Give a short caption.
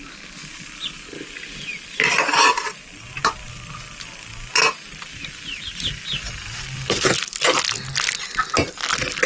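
A metal spoon or ladle stirring and scraping in a cooking pot, with scattered clinks and a light sizzle of food frying. Chickens cluck now and then.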